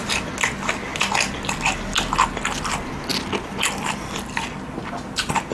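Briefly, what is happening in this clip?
Crunching and chewing of extra-crispy fried chicken: many quick, sharp crackling bites.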